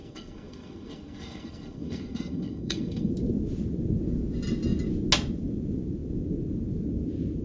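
A low, steady rumble that grows about two seconds in, under faint rustling and two sharp clicks; the louder click comes about five seconds in as a kerosene lamp with a glass chimney is carried and handled.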